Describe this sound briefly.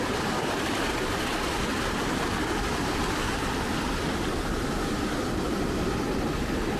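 Atlantic Ocean surf washing onto a beach in a steady roar of breaking waves.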